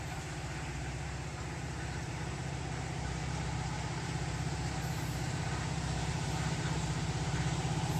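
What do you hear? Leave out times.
A Metra EMD F40PH diesel locomotive approaching at the head of a commuter train, its engine drone growing steadily louder as it nears.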